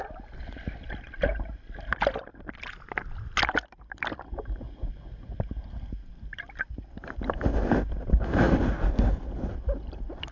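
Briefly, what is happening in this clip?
Lake water splashing and slapping against a GoPro camera at the water surface.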